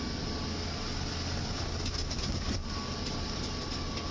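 Car cabin noise while driving over the frozen lake: a steady low drone of engine and tyres with a hiss, and a run of rattles and clatters from the body about two seconds in.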